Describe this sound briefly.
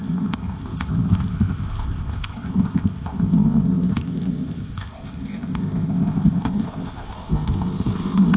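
Muffled underwater water noise while snorkeling: a steady low sloshing and gurgling, with many faint, scattered sharp clicks.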